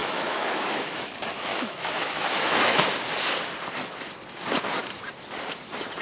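Rustling and crackling of a carp unhooking mat as it is folded up around a landed grass carp, with a louder spell of handling about halfway through.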